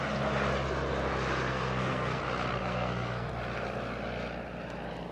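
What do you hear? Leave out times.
De Havilland DH60X Moth biplane's Cirrus Hermes II four-cylinder engine and propeller running steadily in a fly-past.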